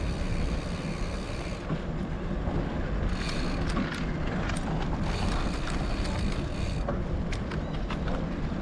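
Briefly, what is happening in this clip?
Gravel bike ridden off-road: steady rumble of tyres and wind on the microphone, with a high buzz that cuts in and out several times.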